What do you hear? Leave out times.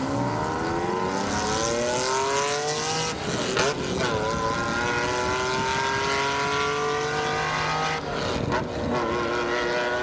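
A sports car's engine accelerating hard.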